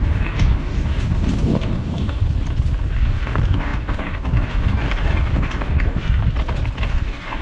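Bike rolling fast over rough trail, with a dense run of small clicks and rattles from the bike and the ground, and wind rumbling on the camera microphone.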